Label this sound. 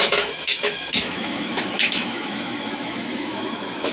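gas stove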